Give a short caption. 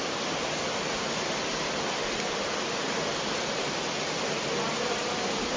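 Steady, even rushing of water with no separate events, from heavy rain over a street flooded with fast-flowing water.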